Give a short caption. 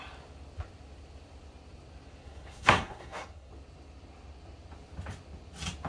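Knife knocking on a wooden cutting board as yam is cut into pieces.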